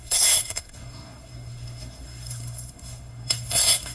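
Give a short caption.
Kitchen sounds.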